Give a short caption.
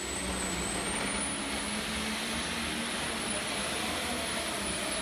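Pulling tractor's engine under full load, running hard with a high turbo whine.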